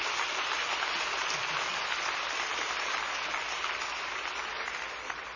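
Congregation applauding, a dense, steady clapping that starts to fade near the end.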